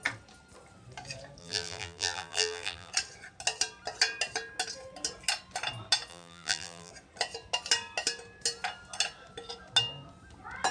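A spoon scraping and clinking against a steel bowl as a thick yogurt-spice mixture is scraped out into a pot of chicken curry: a quick, irregular run of sharp metallic clicks and scrapes.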